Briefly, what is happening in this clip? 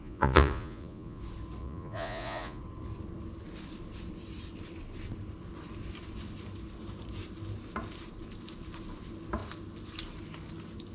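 Chef's knife chopping fresh leafy herbs on a wooden cutting board.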